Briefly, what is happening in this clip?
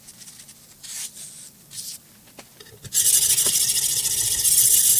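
A sharpening stone on a guided-rod knife sharpener scraping back and forth along a clamped kitchen knife's edge.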